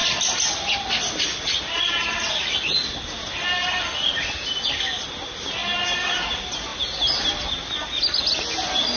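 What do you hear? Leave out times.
Baya weavers calling at their hanging nests.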